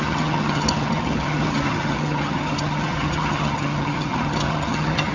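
Ground walnut crumbs sprinkled by hand onto a ceramic plate, landing as a few faint, scattered ticks over a steady low room hum.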